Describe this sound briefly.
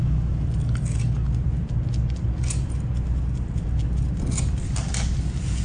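Wooden stick scraping and clicking against a plastic cup of resin putty and spreading it along a fibreglass deck joint: scattered light scrapes and clicks over a steady low hum.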